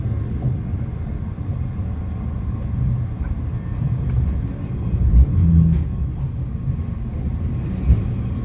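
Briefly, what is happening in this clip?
Steady low rumble of a CR200J Fuxing push-pull passenger train running on the track, heard from inside the passenger car.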